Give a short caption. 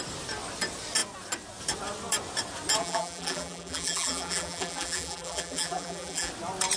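Metal spatulas clacking and scraping on a hot flat-top griddle as giant prawns with onion and greens fry and sizzle.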